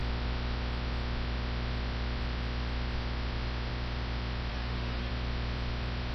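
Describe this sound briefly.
Steady low electrical mains hum with a constant hiss, the background noise of the microphone and recording chain.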